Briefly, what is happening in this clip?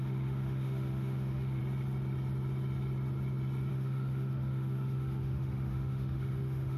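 New Holland 8060 combine harvester's diesel engine running steadily under load as the machine cuts and threshes rice in a paddy field, a constant hum that holds its pitch throughout.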